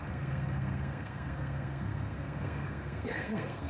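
Low steady engine hum from a vehicle that fades after about a second, then a short cough-like sound from a person, twice in quick succession, a little over two and a half seconds in.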